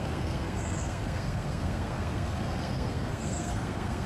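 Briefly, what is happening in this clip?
Outdoor garden ambience.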